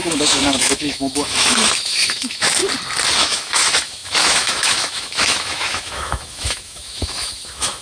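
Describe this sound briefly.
Someone pushing on foot through dense forest undergrowth: leaves and fronds brushing and rustling, with sharp crackles and footsteps.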